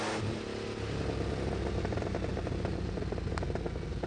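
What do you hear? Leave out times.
Porsche 930 Turbo's 3.0-litre turbocharged flat-six engine pulling hard through the gears.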